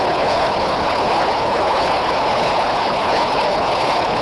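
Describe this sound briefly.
Petrol blow lamp with a copper vaporiser coil burning, a loud, steady rushing noise with no let-up.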